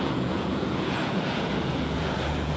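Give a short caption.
Aircraft engines droning steadily as an airplane flies away from the airfield, with a rushing noise underneath.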